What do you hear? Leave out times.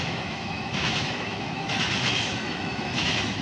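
Double-stack intermodal freight train passing at speed.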